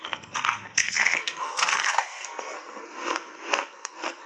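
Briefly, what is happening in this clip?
Close-miked crunching and chewing of shaved ice dusted with matcha powder: big mouthfuls broken up in rapid, irregular crackling bites.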